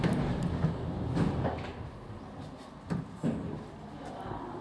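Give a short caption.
1984 von Roll underground funicular car running in its tunnel and pulling into the upper station.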